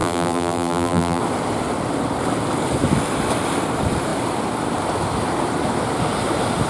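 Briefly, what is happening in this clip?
Surf and waves washing steadily, with wind buffeting the microphone.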